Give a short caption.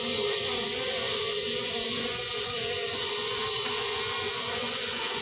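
Honeybee colony humming inside the hive: a steady, even buzz with a few held pitches that waver slightly.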